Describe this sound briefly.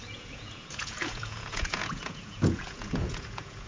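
Handling noise in a small fishing boat as a bream is landed and unhooked: scattered clicks, knocks and rattles against the boat.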